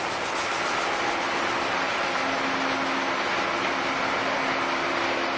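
Bullard Dyn-Au-Tape IV vertical turret lathe running under power, its table turning with coolant spraying: a steady machine hum with an even hiss.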